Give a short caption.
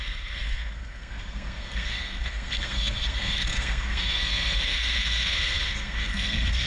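Strong wind buffeting the camera microphone while flying a small paraglider.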